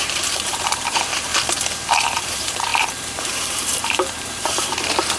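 Dried red chillies and coriander seeds being tipped from a steel plate into a stone mortar, giving faint, scattered light crackles and ticks.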